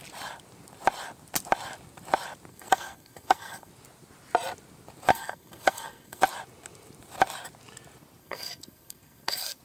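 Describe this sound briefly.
Bushcraft knife chopping garlic on a small chopping board: irregular sharp taps of the blade on the board.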